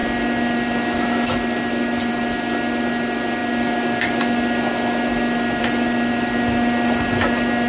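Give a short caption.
Steady electrical machine hum, with a handful of sharp knocks and clinks of metal tools on the cylinder head.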